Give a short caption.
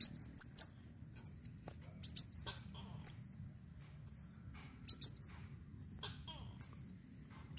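Sunbird (kolibri daun) calling over and over.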